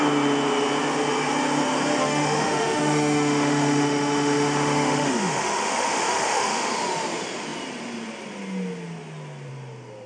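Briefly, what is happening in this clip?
Kenmore Progressive canister vacuum, with a Panasonic blower motor and an Ametek motor in its power nozzle, running on carpet with a steady whine and hum.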